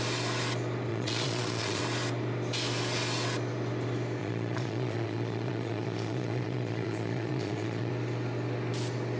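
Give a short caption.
Gravity-feed airbrush spraying paint in spurts, its hiss starting and stopping as the trigger is worked, over a steady low hum.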